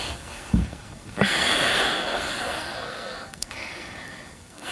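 A woman's slow, full breaths, heard as a quiet hiss of air, with one long breath running a couple of seconds. Two soft low thumps come about a second in.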